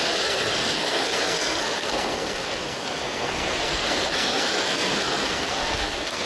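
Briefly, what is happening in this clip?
Rough sea surf breaking and washing over the rocks at the shore.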